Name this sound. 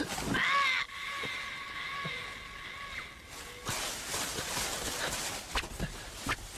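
man yelling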